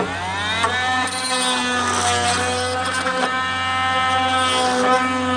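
Milwaukee M18 cordless oscillating multi-tool with a cold knife blade starting up with a rising whine over the first second, then running with a steady whine as the blade is worked into the urethane bond at the edge of the roof glass.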